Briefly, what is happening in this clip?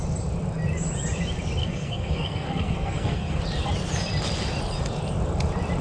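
Woodland songbirds chirping and calling, many short high chirps and a few whistles, over a steady low rumble.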